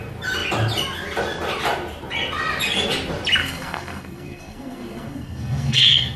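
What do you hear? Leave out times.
Caged budgerigars chirping and chattering.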